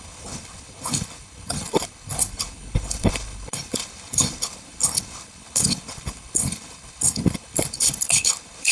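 Fabric shears snipping through cotton-linen fabric in a run of short, quiet cuts, with a few louder snips near the end.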